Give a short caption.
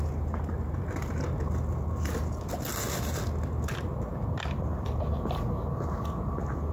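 Rustling and a few sharp clicks from gear being handled, over a steady low hum.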